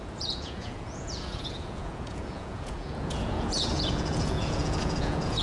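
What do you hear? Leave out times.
Small birds chirping again and again over city street noise.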